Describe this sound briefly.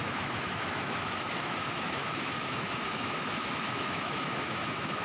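Rushing water of a forest stream cascading over boulders in a small waterfall, a loud steady wash of white water mixed with heavy rain. A thin steady high tone sounds under it.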